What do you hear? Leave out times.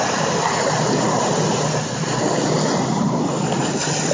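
Ocean surf breaking and washing up the sand in repeated surges, with wind on the microphone.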